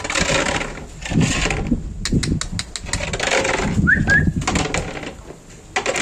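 Shuffling and rustling noise with a run of sharp clicks, and a short two-note rising chirp a little after halfway through.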